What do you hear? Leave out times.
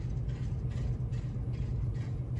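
Semi-truck cab at highway speed: a steady heavy low rumble of engine and road noise.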